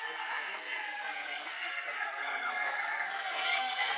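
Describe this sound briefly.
Many caged chickens: roosters crowing over steady clucking.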